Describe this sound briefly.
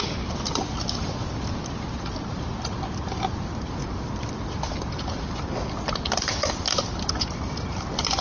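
Wild boar chewing and crunching nuts: irregular sharp cracks, sometimes two or three in quick succession, over a steady low rumble.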